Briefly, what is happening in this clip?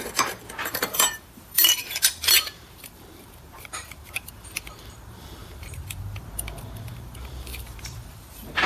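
Steel clutch parts clinking and clacking as the forward clutch piston of a John Deere 310D backhoe's reverser is handled and pressed into its clutch drum by hand.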